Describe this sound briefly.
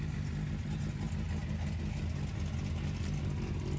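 Kawasaki Z-series naked motorcycle's engine idling steadily.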